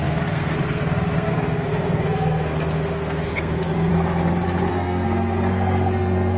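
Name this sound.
boat engine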